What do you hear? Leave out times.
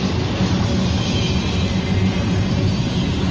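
A Norfolk Southern intermodal train's double-stack container cars rolling past at close range: a steady heavy rumble of wheels on rail, dotted with many quick clicks.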